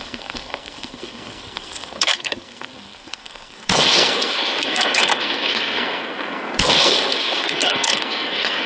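Scoped precision rifle fired from the prone position: a sharp crack about two seconds in, then two loud shots about three seconds apart near the middle, each trailing off in an echo, with small clicks between them.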